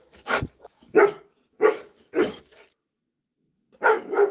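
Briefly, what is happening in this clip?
Doberman barking repeatedly, about a dozen short barks in two runs with a brief pause between.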